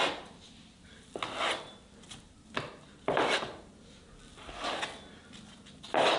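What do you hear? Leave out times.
Food preparation for baklava.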